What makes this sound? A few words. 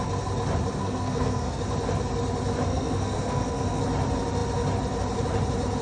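washing machine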